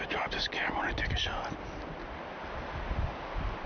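A man whispering briefly, stopping about two seconds in, over low wind rumble on the microphone.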